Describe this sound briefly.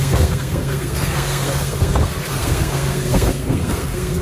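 Motorboat engine running at a steady pitch under the rush of water and spray thrown off the hull at speed, with wind buffeting the microphone.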